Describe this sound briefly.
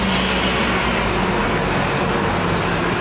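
Road traffic.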